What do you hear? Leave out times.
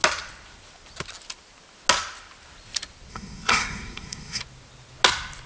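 A Gränsfors Bruk axe chopping into green sapling wood on a chopping block.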